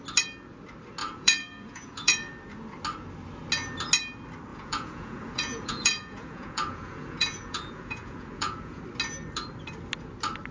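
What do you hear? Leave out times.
Wigwag railroad crossing signal of the Magnetic Flagman type swinging its banner.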